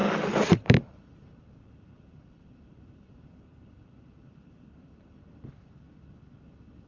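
Handling noise of a smartphone in the hand: a loud rustle as fingers rub over its microphone for about a second, ending in a click. After that only quiet room tone, with a couple of faint ticks.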